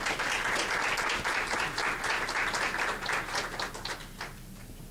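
Audience applauding, many separate hand claps that die away about four and a half seconds in.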